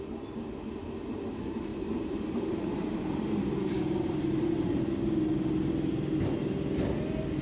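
Electric multiple unit (EMU) local train rolling into the station past the platform, the rumble of its wheels on the rails growing louder as the coaches draw level. A sharp click sounds about four seconds in, with a few fainter ones later.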